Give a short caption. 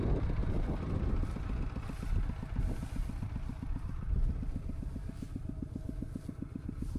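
Two-wheel walking tractor's single-cylinder diesel engine running with an even, rapid chug.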